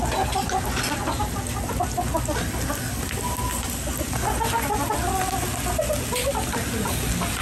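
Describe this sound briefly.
Chickens clucking in short, scattered calls, with faint crackles from the charcoal fire.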